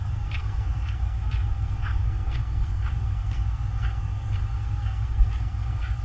Bolton Hill, Baltimore, MD, USA - Clock in Carter